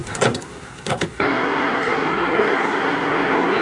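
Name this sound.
vehicle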